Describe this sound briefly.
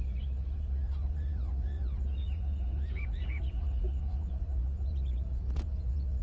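Several small birds chirping and whistling in short arched calls, over a steady low hum.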